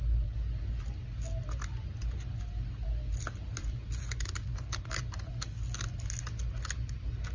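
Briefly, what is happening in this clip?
Small clicks, scrapes and rustles of gloved hands working a precision screwdriver and handling small parts inside an opened laptop, with a few brief louder rustles, over a steady low hum.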